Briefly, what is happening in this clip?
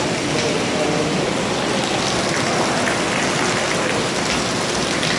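Steady rain falling, an even hiss with scattered faint drop ticks.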